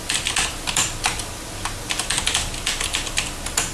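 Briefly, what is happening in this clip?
Typing on a computer keyboard: faint, irregular key clicks in quick runs.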